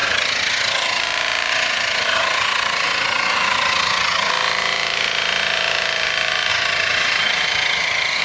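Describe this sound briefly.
Corded electric animal hair clippers running steadily while shaving the fur around a hot spot on a sedated dog.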